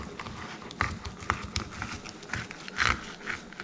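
Filleting knife cutting along the spine of a redfin perch on a wooden chopping board: irregular small clicks and scrapes as the blade rides over the backbone, with a louder scrape about two and a half seconds in.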